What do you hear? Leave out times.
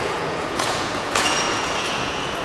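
Badminton rally.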